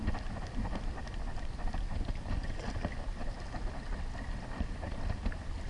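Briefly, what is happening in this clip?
Small waves lapping and splashing against the rocks at the water's edge, over a steady low rumble, with a few sharp clicks.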